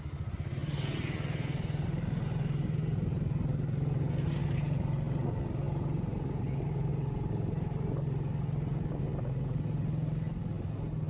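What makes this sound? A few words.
vehicle engine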